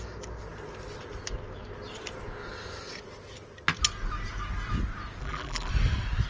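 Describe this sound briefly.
Light handling noises, scattered small clicks and knocks of plastic water-pipe fittings being worked by hand, over a low steady rumble.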